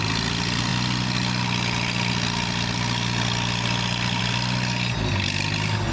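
Antique propane-fuelled tractor engine running hard under load, pulling a weight-transfer sled. The engine note is steady, then drops and wavers about five seconds in.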